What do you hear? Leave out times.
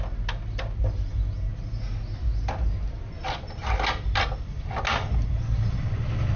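Scattered metallic clicks and knocks of spanners and motorcycle wheel parts being handled as the front wheel is taken apart.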